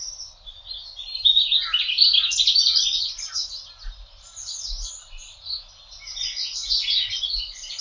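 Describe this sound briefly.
Songbirds singing in woodland.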